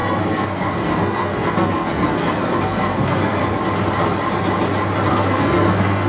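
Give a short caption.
Briquetting line running steadily while pressing shredded cardboard and sawdust into a continuous briquette log.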